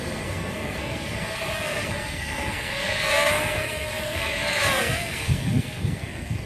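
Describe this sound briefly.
XinXun Sky Devil micro drone's motors and propellers whining in flight.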